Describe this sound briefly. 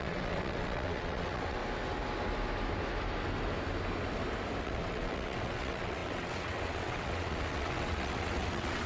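Lionel O gauge model trains running on metal track: a steady rumble and clatter of wheels and motors.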